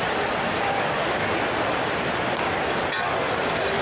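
Steady ballpark crowd murmur, with a sharp knock about three seconds in as a pitched baseball strikes the batter, a fainter click coming just before it.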